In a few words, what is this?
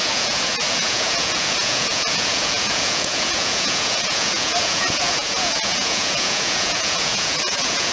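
waterfall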